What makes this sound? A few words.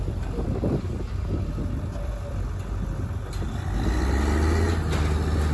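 forwarder engine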